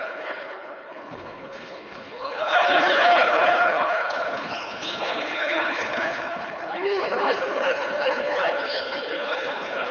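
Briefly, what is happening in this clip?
Indoor youth football match in a large gym hall: voices calling and shouting throughout, mixed with the thuds of the ball being kicked and bouncing on the wooden floor.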